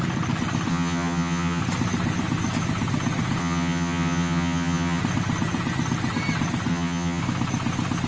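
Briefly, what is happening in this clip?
A small engine running steadily with an even, rapid low pulse.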